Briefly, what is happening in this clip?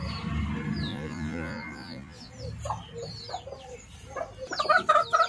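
Domestic chickens.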